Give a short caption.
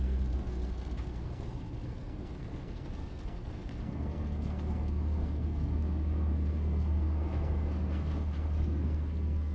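Class 168 Turbostar diesel multiple unit at speed, heard from inside the passenger cabin: a steady low drone from the underfloor diesel engines and the running gear.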